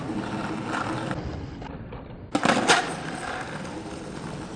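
Skateboard wheels rolling over stone paving with a steady rumble, broken about two and a half seconds in by two sharp clacks a third of a second apart, the board being popped and landing, before the rolling goes on.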